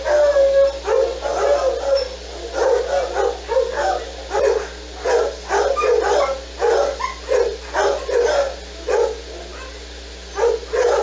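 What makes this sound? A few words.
dog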